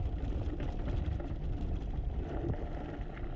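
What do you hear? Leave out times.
Mountain bike rolling fast down a dirt and gravel trail: steady wind rumble on the microphone with knobby-tyre noise, and frequent small clicks and rattles from loose stones and the bike's frame and parts.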